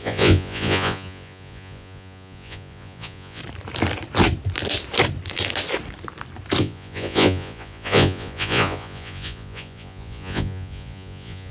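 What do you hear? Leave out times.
Hands kneading, poking and stretching a large mass of glossy slime: irregular sticky pops and crackles in clusters.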